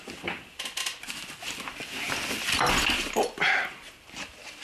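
Black fabric range bag being lifted by its strap and turned around on a table: rustling nylon and small clicks, with a thump about three seconds in.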